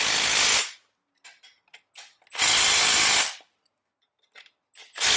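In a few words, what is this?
impact driver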